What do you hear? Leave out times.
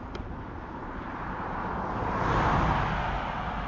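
Road traffic: a car passes close by.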